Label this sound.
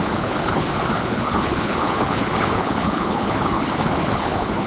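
ambient noise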